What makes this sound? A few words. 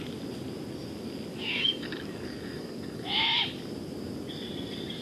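owl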